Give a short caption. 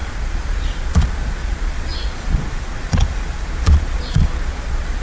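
Computer keyboard keys pressed one at a time: about ten slow, irregularly spaced clicks.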